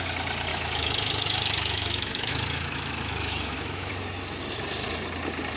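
Farmtrac 60 tractor's diesel engine running at a low, steady speed as the tractor drives past on a test run after a brake job.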